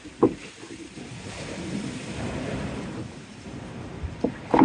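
Wind rushing on the microphone, with sharp knocks from the plastic trimmer-line spool being handled: one about half a second in, and two close together near the end, the last the loudest.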